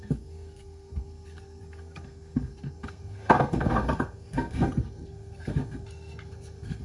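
Raw potatoes, onions and carrots knocking and thudding into a glass baking dish as they are tipped and pushed off a ceramic plate. Scattered knocks, with a quick run of louder ones about halfway through.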